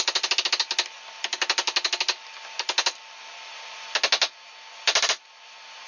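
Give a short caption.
Claw hammer striking a wood chisel, cutting a hinge mortise into a wooden door jamb so the hinge can sit flush. The sharp taps come as single blows and quick runs of several strikes, with short pauses between.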